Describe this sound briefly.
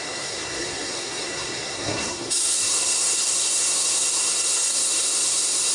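Citizen Cincom B16E CNC sliding-headstock lathe machining a brass part.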